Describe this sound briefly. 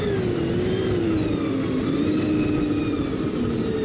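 Yamaha SRX 700 snowmobile's three-cylinder two-stroke engine winding down off the throttle after a full-throttle pull.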